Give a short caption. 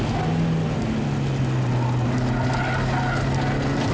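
Porsche 924S's 2.5-litre four-cylinder engine heard from inside the cabin during an autocross run, its revs repeatedly climbing and dropping.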